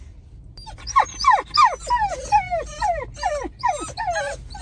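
Whippets whining, a run of high whines at about three a second, each falling in pitch, starting about a second in. It is separation distress: the dogs are crying for an owner who has left them.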